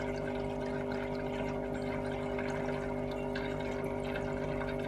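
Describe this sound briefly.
Aquarium filter running: a steady trickle of water over a constant pump hum.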